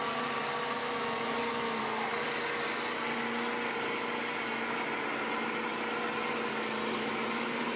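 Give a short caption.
Lifted mud trucks' engines held at high revs in a truck tug of war, a loud steady drone whose pitch dips now and then as the drivers ease and reapply throttle, with the tractor tires spinning.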